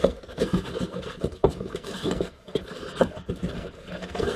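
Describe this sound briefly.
Cardboard packaging being pulled out and handled.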